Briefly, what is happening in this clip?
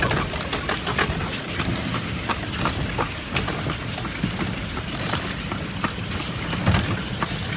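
Horse-drawn carriage moving along a paved street: the horse's hooves clip-clop in sharp, irregular clicks over the noise of the carriage rolling.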